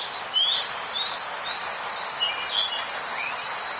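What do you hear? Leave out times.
A steady, high, rapidly pulsing trill that sounds like insects runs throughout.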